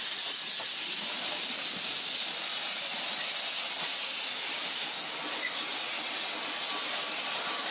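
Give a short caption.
Pannier tank steam locomotive hissing as it approaches.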